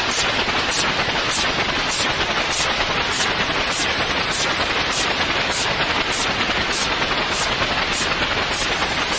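Steady white noise: an even hiss spread across all pitches, with no change in level.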